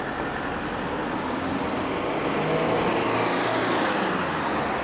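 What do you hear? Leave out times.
Small Mercedes fire engine pulling out, its engine running and revving.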